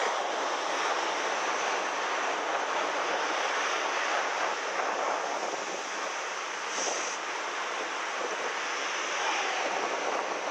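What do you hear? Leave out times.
Ocean surf breaking and washing up a sandy beach.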